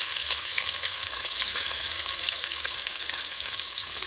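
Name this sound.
frying chicken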